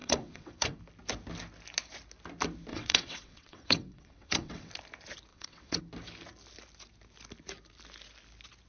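Hands squeezing and folding a large mass of glossy slime, giving a quick string of sharp, wet clicks and pops that thins out and grows quieter in the last couple of seconds.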